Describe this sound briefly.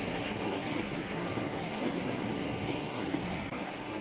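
Steady, even background hum and hiss with no clear events, like constant machinery or distant traffic noise.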